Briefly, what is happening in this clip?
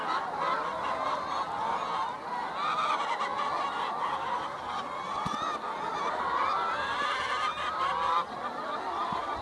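A large flock of brown hens calling and clucking together in a dense, continuous chorus of overlapping voices.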